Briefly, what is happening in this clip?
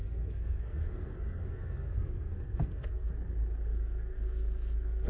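Steady low rumble of a car heard from inside the cabin as it creeps along in slow traffic on a wet street, with a few faint ticks.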